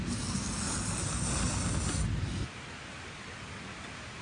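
Noodles being slurped from a metal pot: a long, noisy slurp lasting about two seconds over a low rumble. Then the sound drops suddenly to a quieter steady hiss.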